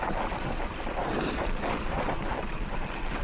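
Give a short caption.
Specialized Turbo Levo e-mountain bike clattering and rattling over rough dirt on a fast descent, with many short knocks from the frame, chain and wheels over steady tyre and wind noise.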